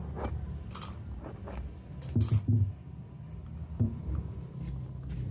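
Handling noise from working on a 12-inch subwoofer's cone and voice-coil assembly by hand: scattered light clicks and clinks, with a cluster of dull thumps about two seconds in and another about three and a half seconds in, over a low steady hum.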